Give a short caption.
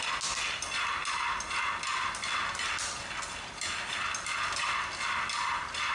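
Chopsticks stirring nuts dry-roasting in a frying pan: a steady run of irregular clicks and rattles as the nuts tumble against the pan, over a light hiss.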